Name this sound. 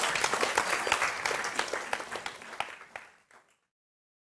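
applause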